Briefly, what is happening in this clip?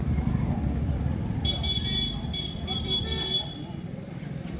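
Outdoor street sound with a steady low engine rumble of passing traffic.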